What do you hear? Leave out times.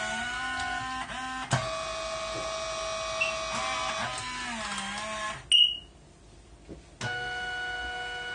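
Victure dye-sublimation photo printer running its print cycle: a steady motor whine of several tones that shift in pitch each time the paper feed changes, with occasional light clicks, as the 4x6 sheet is drawn back and forth for each colour pass.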